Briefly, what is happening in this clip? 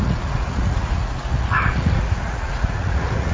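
Horse's hooves thudding on grass at a canter.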